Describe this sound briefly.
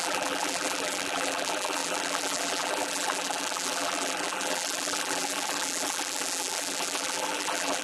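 Massey Ferguson 2220 tractor engine running steadily under load, heard from inside the cab, with a rear mower cutting through tall grass and brush. A constant machine noise carries a steady whine.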